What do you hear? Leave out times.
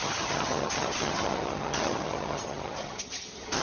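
Rapid, overlapping rifle fire from several AR-15 carbines on an indoor range. The shots run together into near-continuous noise, with a few sharper cracks standing out.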